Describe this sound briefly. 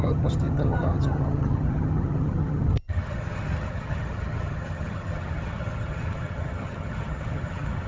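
Steady low drone of a ship's machinery.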